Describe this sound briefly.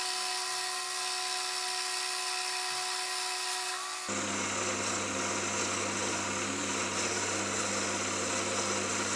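Mini metal lathe running, turning down an aluminium bar with a cutting tool, a steady mechanical tone over cutting hiss.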